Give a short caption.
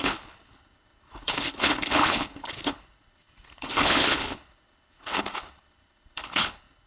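Metal spoons, forks and knives clinking and rattling together as they are handled: a series of short, separate clatters with brief pauses between.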